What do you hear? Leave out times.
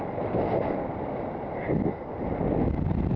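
Wind buffeting a cyclist's helmet-camera microphone while riding in traffic, with the noise of passing cars beneath.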